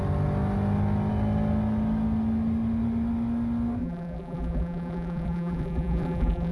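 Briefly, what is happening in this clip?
Caterham R400's four-cylinder engine running hard at speed on track, with wind noise from the open cockpit.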